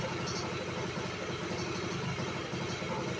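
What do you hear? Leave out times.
Custom billet Briggs & Stratton Animal single-cylinder kart racing engine, newly built and on its first start-up, running steadily on a bench stand.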